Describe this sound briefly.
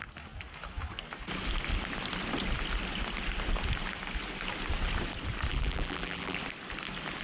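Rain falling on a lake.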